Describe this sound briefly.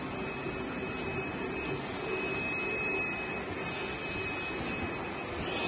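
Steady whirring and hum of tissue-paper converting machinery (toilet-paper rewinder, log saw and roll conveyors) running.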